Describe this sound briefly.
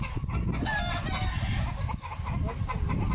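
Chickens calling, with a rooster crowing and hens clucking in short repeated calls.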